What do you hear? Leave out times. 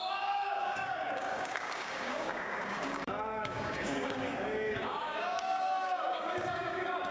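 Basketball game sound in a gym: a ball dribbling on the hardwood floor, sneakers squeaking in short high bursts, and players' voices calling out, all echoing in the large hall.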